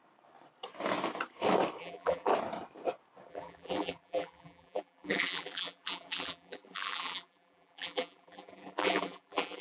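A cardboard gift box being handled and opened by hand: a string of short scrapes, taps and rubbing of card against card, with one longer, louder scrape a little past six and a half seconds in.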